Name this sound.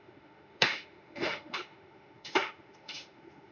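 laptop casing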